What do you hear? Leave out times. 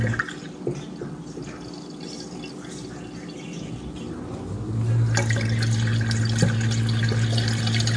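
Garbage disposal motor running with a steady hum while water drains through it.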